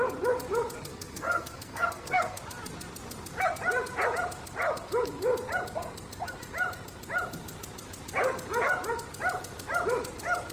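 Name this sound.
dog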